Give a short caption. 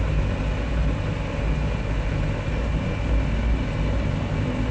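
Steady low rumble and hum with a faint hiss, with no distinct events: background room tone.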